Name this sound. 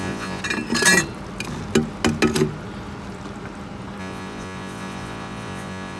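sewer hose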